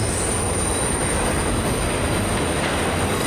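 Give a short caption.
Double-stack container freight train's cars rolling past on curved track, with a steady rumble of steel wheels on rail.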